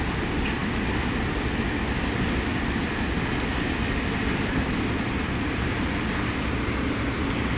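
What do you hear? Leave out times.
A tugboat's diesel engines running with a steady low drone, mixed with the even rush of water and air.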